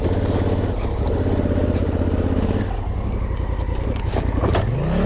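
Adventure motorcycle engine running at low speed over a rocky dirt track, a steady chugging rumble. A few sharp knocks come about four and a half seconds in, and the revs rise near the end.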